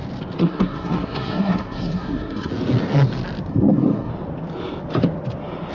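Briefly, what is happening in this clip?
Inside a Chevrolet crossover's cabin: a steady low engine hum, with scattered short clicks and knocks of the car's controls and fittings being handled.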